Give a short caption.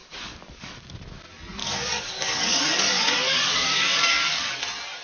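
A 3D-printed Alpha 6 RC snowmobile driven in bursts through snow.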